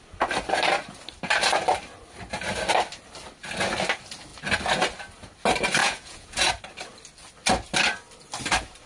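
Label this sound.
clinking objects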